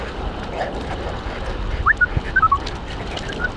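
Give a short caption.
Low wind rumble and road noise from a moving bicycle.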